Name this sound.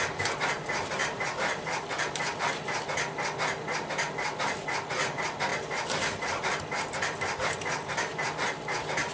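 wires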